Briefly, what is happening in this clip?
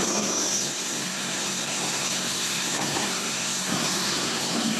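Ultrasonic welding machine for flat plate solar absorbers running: a steady high hiss with a couple of short falling whistles.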